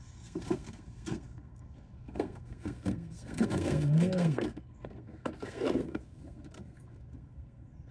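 Clear plastic bleeder hose being handled and pushed onto a truck's rear brake bleeder valve: a string of clicks and rubbing knocks, with a louder stretch of scraping and a brief squeak about three and a half to four and a half seconds in.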